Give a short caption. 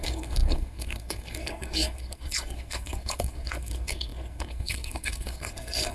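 Close-miked chewing and biting of chicken in sweet-spicy chilli sauce eaten by hand, with many irregular sharp crunches and mouth clicks.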